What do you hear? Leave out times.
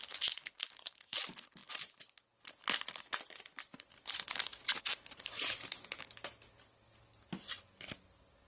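Foil wrapper of a Pokémon trading-card booster pack crinkling and tearing open.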